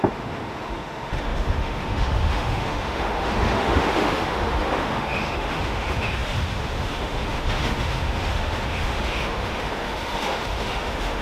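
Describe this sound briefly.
Wind buffeting the microphone over the steady rush of sea water along the hulls of a sailing catamaran under way.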